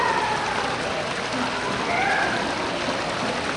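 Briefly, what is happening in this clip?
Steady rush of running water in the pond, with faint voices over it.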